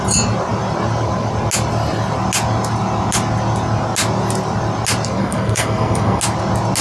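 Thin mirror glass strips snapped by hand along scored lines, small pieces breaking off with short, sharp clicks about once a second, over a steady low hum.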